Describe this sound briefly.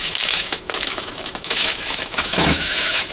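Packaging being handled: a cardboard box opened and a plastic anti-static bag and bubble wrap crinkling and rustling in the hands in irregular bursts.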